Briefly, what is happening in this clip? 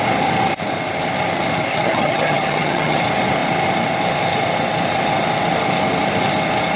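Epilog laser cutter running a vector cut through a wooden sheet: a steady mechanical whir with a constant high whine throughout.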